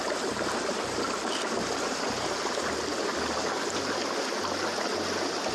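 A mountain stream rushing steadily, an even hiss of running water, with an uneven low rumble beneath it.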